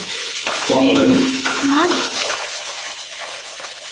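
Food sizzling in hot oil in a cooking pan while being stirred: a steady frying hiss, with a short pitched sound about a second in.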